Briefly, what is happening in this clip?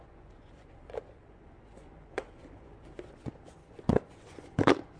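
Hard polypropylene camp bowls of a Wildo Camp-A-Box knocking and clicking together as the lid-bowl is fitted onto the base. Scattered light clicks.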